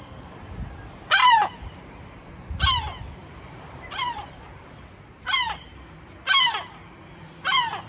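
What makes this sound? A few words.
gull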